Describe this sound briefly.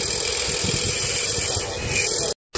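Steady mechanical background noise, like an engine running nearby.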